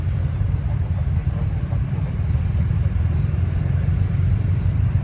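Steady low engine rumble from a twin-jet airliner on the runway and motorcycles passing on the road in front. Faint short high chirps repeat about once a second.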